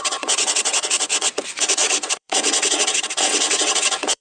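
A pen scratching across paper in quick strokes. There is a short break about two and a half seconds in, and it stops shortly before the end.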